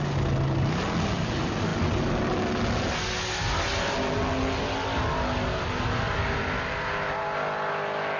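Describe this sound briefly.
A naturally aspirated small-block V8 drag-racing pickup revving hard. The engine pitch climbs several times.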